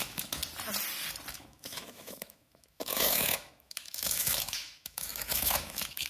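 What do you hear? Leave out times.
Plastic wrap and packing on a cardboard parcel being cut with a utility knife and torn off, the film crinkling, in irregular rips and scrapes with short pauses.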